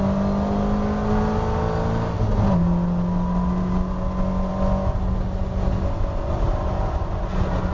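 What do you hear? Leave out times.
Onboard sound of a Caterham Roadsport's Ford Sigma four-cylinder engine running hard at high revs, over wind and road rumble.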